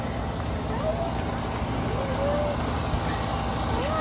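Steady low engine hum, with faint distant voices.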